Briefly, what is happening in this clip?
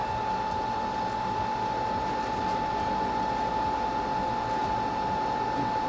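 A fume extractor's fan running steadily: an even rush of air with a constant high-pitched whine.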